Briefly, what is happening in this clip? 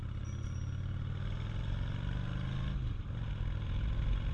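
Cruiser motorcycle engine running while riding in city traffic.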